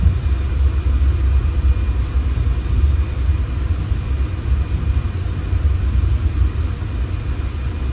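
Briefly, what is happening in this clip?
Ride noise inside a passenger coach of a suburban train hauled by an E464 electric locomotive: a steady low rumble from running on the rails, with hiss and a faint steady high whine over it.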